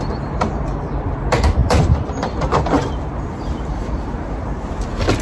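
Knocks and clatter of a plastic boot-floor trim panel being unclipped and lifted out of a BMW E91's boot to reach the battery, the loudest knocks about one and a half seconds in and a few lighter ones later.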